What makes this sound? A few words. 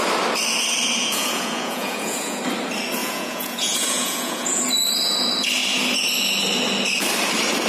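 badminton racket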